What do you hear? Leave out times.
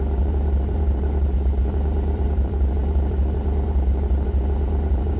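Chevy Suburban V8 exhaust running with a cylinder 1 misfire, a steady low uneven 'bup, bup, bup' pulse.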